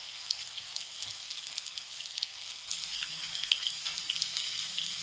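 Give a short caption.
Fish pieces coated in a spiced gram-flour (besan) batter sizzling steadily in hot oil in a frying pan: a high, even hiss with scattered small pops and crackles.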